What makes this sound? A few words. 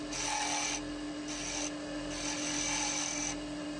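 wood lathe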